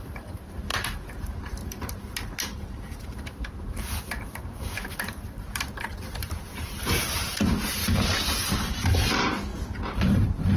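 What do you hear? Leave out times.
Plastic clicks and rattles of a LEGO brick model being handled and turned over in the hands.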